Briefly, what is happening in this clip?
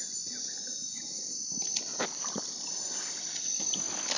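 Night-time crickets trilling in a steady high-pitched chorus.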